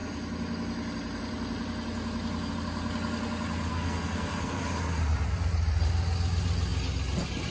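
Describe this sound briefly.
Pickup truck's engine running as it drives up towing a dump trailer loaded with logs.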